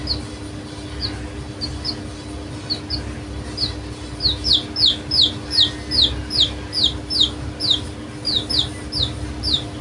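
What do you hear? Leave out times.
Baby chicks peeping.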